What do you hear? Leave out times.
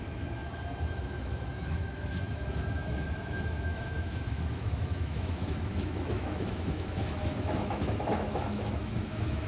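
Sydney Trains Tangara electric suburban train pulling out of the station and running away along the platform.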